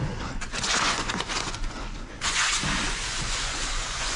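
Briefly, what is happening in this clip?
Hand sprayer misting liquid onto a car bumper and paint protection film: a few short hisses.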